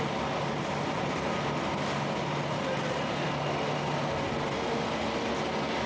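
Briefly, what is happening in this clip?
Graffenstaden 1720 1L vertical turning lathe running under power.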